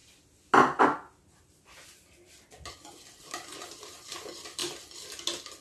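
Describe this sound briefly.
Wire whisk stirring butter into thick custard in a stainless steel pot, a continuous run of quick scraping clicks of the metal whisk against the pot's sides and bottom.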